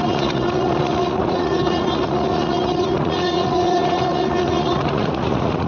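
Train running at speed, with wind rushing over the microphone and steady running noise; a locomotive horn is sounding, breaks off briefly twice, and stops about four and a half seconds in.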